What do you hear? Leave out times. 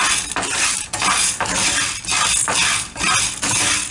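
A wooden spatula stirring small white lentils around a textured nonstick frying pan.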